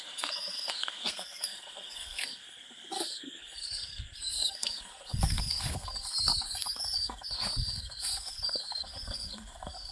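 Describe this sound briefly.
A flock of domestic pigeons crowding over scattered grain.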